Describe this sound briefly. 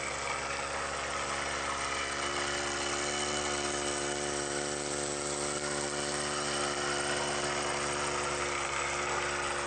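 Tiny model steam engine with a glass boiler running fast, giving a steady mechanical hum that holds one pitch throughout.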